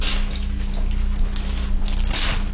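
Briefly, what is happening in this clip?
Rustling and handling noises as things are moved about at a desk.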